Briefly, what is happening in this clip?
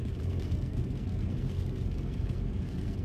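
Inside a car driving in the rain: steady low road and engine rumble with rain spattering on the car and scattered sharp taps.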